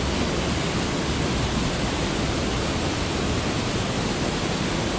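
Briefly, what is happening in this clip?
Waterfall stream rushing fast over granite boulders: a steady, unbroken roar of white water running strong.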